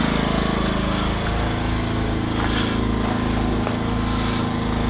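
Smarter Tools 2000-watt inverter generator with a Yamaha MZ80 four-stroke engine idling in smart-throttle (economy) mode, heard from about 12 feet away: a steady, even engine hum, super quiet.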